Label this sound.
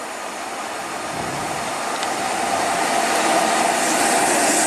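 freight train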